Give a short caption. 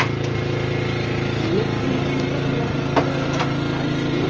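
An engine running steadily at a constant speed, with a few sharp knocks and clicks over it.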